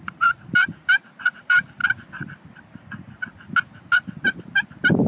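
A Primos Bamboozled glass-over-bamboo pot turkey call played with a striker while its glass surface is wet from a waterproofing test: a run of short, high clucks and yelps at an uneven pace. About five seconds in, a sudden loud rush of noise cuts in.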